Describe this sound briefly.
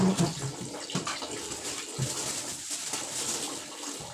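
A few faint knocks of hands working wet cement mortar in a plastic bucket.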